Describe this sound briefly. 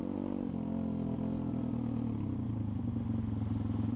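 Pit bike's small single-cylinder four-stroke engine, heard from on the bike while riding. Its pitch climbs under throttle and drops sharply at each gear change, several times over.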